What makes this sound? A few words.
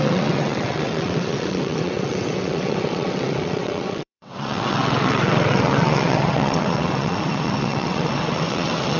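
traffic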